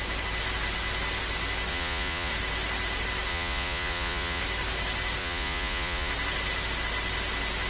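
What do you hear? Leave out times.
Steady hiss with a low hum and a few thin, faint whines, unchanging throughout: the self-noise of a computer microphone recording with no other sound on it.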